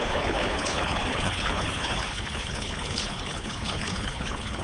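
Steady patter and hiss of rain on the boat and microphone, mixed with wind buffeting the microphone and a low rumble as the bass boat is towed on its trailer.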